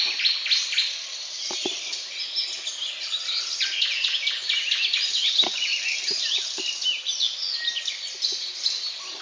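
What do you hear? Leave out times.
Many small birds chirping and twittering, a dense continuous chorus of short high calls.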